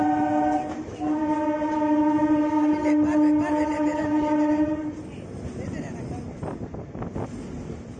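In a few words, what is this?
train horn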